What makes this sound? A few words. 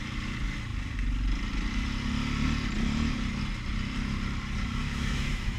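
dirt bike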